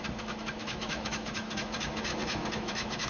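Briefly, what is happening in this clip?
Rapid scraping strokes of a small hand tool worked back and forth along the edge of a tablet's plastic housing frame, cleaning the ledge where the display is glued.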